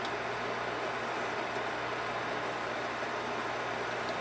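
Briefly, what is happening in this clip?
Shopsmith Mark V running a homemade sanding drum, its motor humming steadily, while a pencil spun in a cordless drill is held against the sandpaper.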